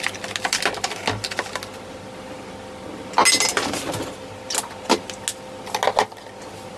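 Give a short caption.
Skincare bottles and jars being handled and set into a small plastic beauty fridge and its door rack: scattered clinks, taps and knocks.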